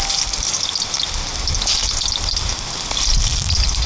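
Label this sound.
frying food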